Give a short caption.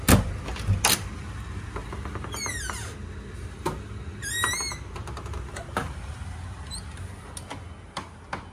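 A series of knocks and clunks.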